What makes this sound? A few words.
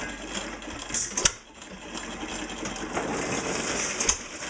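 hit-and-miss engine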